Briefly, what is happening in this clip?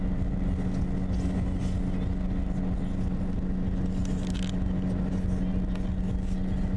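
Steady drone of a car cruising at highway speed, heard from inside the cabin: a constant low engine hum over the rumble of tyres on the road.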